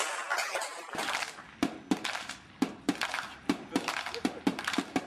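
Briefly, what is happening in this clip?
Crowd sound at a football match.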